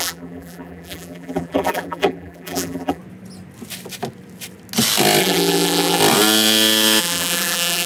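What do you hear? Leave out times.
Jigsaw cutting a KÖMA ALU block-off plate.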